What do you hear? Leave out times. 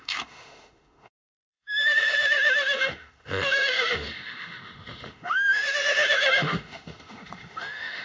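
A horse neighing, a string of loud whinnies with a shaky, wavering pitch.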